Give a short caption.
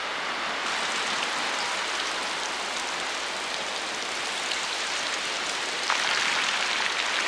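Cloudburst: heavy rain hissing steadily, with rainwater running over rock.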